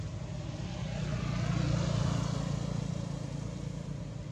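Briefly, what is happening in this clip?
A motor vehicle passing by outdoors.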